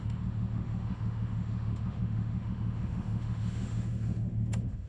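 Outboard boat motor idling steadily, then shut off about five seconds in, with a sharp click just before it stops.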